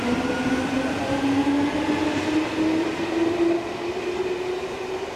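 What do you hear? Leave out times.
Odakyu 8000 series electric commuter train pulling away, its electric drive whine rising steadily in pitch as it gathers speed.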